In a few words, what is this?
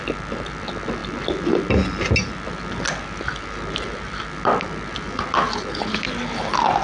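clay eating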